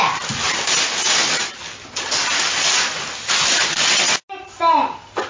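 Wrapping paper being ripped and crumpled off a large present in a run of irregular tears, which cuts off suddenly about four seconds in. A child's voice is heard briefly after it.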